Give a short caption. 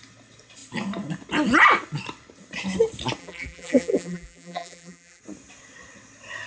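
Small dogs barking as they play-fight.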